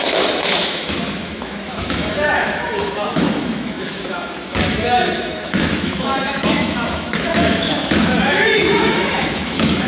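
Basketball being played in a gym: indistinct voices of players and onlookers, with a few irregular sharp thuds of the ball on the hardwood floor.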